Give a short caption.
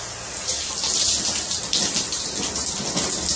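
Shower spray from a handheld shower head running onto rubbing hands, a steady hiss full of splashing.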